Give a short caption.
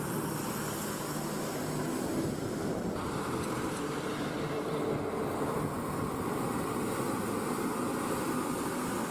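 Heavily loaded diesel goods lorries passing close by one after another, with the engine note and tyre noise rising and falling as each goes past.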